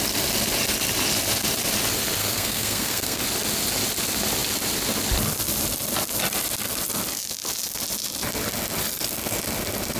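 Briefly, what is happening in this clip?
Scallops and their juices sizzling in the shells on a wire grill over a portable gas stove's flame, with light crackles.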